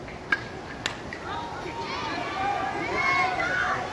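Two sharp knocks about half a second apart, then distant voices of players and spectators calling out at a baseball game, getting louder toward the end.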